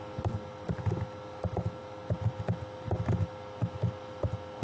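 Computer keyboard being typed on: irregular key clicks with dull low thumps, a few keystrokes a second, over a faint steady hum.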